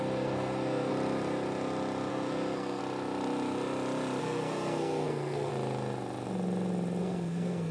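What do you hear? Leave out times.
1972 Chevrolet pickup's gas engine running flat out while pulling a weight-transfer sled.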